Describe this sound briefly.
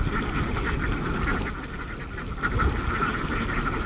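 A large flock of domestic ducks quacking in a constant overlapping chatter.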